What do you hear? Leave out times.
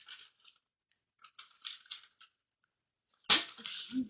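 Sheets of paper rustling and being shuffled on a wooden table, in short scattered bursts.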